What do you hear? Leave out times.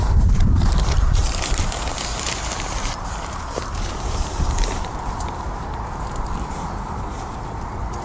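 Hands planting young shrubs: soil scraped and pressed around the roots, dry grass and a black plastic bag of soil rustling and crinkling, and a plastic nursery pot squeezed to free a plant.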